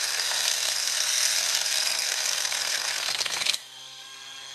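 Oscillating multi-tool cutting through the E-unit mounting tab on a toy train locomotive's chassis, a loud grinding buzz. A little under four seconds in it drops suddenly to a quieter, steadier buzz.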